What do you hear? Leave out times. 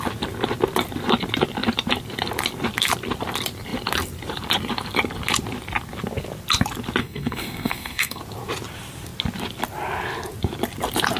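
A person chewing a mouthful of curry burrito in a tortilla wrap close to the microphone: a steady run of wet, crunchy mouth clicks.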